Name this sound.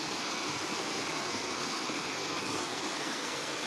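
waterfall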